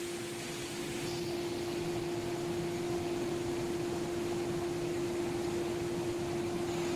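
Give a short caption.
Automatic shot blasting machine running: a loud, steady hiss over a constant motor hum.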